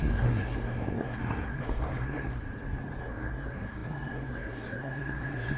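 Insects trilling steadily outdoors: a continuous high, even chirring with a low steady hum beneath it, after a brief rustle dies away at the start.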